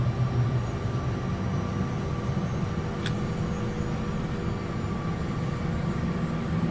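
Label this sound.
jet engine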